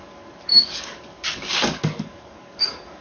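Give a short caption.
A dog's claws clicking and scrabbling on a wooden floor and against a door as it jumps at a laser dot: irregular knocks, taps and scrapes.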